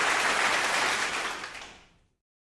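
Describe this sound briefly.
Applause: many people clapping in a dense, steady stream.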